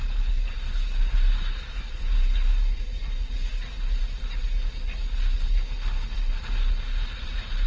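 Canadian National 2-8-0 steam locomotive No. 2141 and its passenger coaches rolling past with a steady rumble, mixed with heavy wind noise on the microphone.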